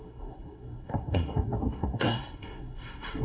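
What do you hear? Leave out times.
A thump as the camera is set down.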